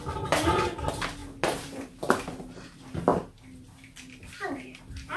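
A young child's voice in short, scattered babbles and vocal sounds, one of them rising in pitch near the end, over a steady low hum.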